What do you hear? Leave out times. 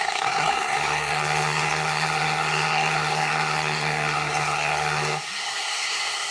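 Electric hammer drill with a quarter-inch masonry bit boring into concrete.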